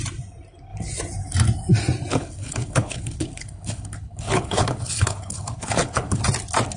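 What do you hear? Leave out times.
Hand rubbing and pressing on crinkly aluminium foil over solidly packed ice inside a refrigerator's freezer compartment, giving scattered crackles, clicks and scrapes.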